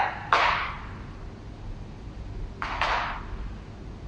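A woman's two sharp breaths out, about two and a half seconds apart, with the effort of a Pilates ring leg lift.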